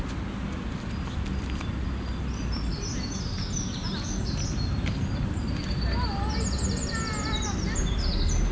Leiden, Nederland - Von Siebold Memorial Garden (Hortus Botanicus, Leiden)
The Von Siebold Memorial Garden in the Hortus Botanicus in Leiden.
Binaural recording.
Leiden, Netherlands, 10 April 2016, ~12:00